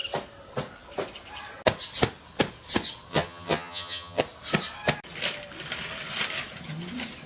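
A knife chopping and shredding a raw cabbage, about three sharp chops a second, stopping about four and a half seconds in.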